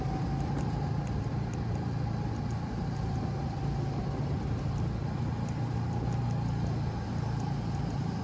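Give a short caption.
Go-kart engine running steadily under throttle, heard from the driver's seat, with a whine that drifts a little up and down in pitch over a constant low hum and a rumbling rush of noise.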